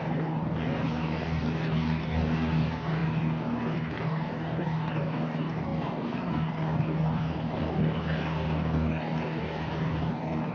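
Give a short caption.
Single-engine high-wing plane's piston engine and propeller running steadily in cruise flight, a constant low drone under a heavy, even rush of airflow.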